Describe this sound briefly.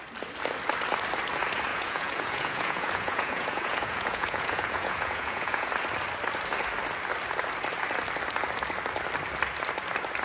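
Brief near silence.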